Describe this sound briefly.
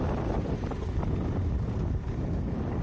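Heavy wind noise on the microphone: a loud, steady low rumble from air rushing past the moving camera.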